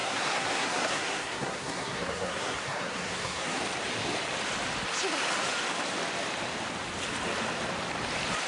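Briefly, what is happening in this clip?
Small sea waves breaking and washing up over a pebbly sand beach.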